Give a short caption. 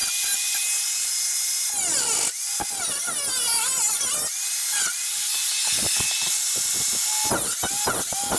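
Angle grinder with a thin cut-off wheel cutting through a snowmobile's aluminium tunnel. Its whine wavers up and down in pitch as the wheel bites into the metal.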